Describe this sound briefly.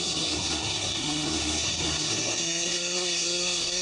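Two-stroke chainsaw carving into a wooden log.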